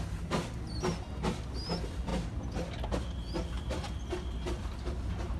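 Darjeeling Himalayan Railway B-class 0-4-0 saddle-tank steam locomotive working slowly past at close range: steady exhaust chuffs about two a second over a low rumble and a hiss of steam, with a few faint brief squeals.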